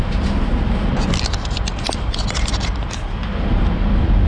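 Vertical multistage fire booster pump set running with a steady low electric-motor hum and rumble. A quick run of sharp metallic clicks and scrapes comes about a second in and stops before the three-second mark.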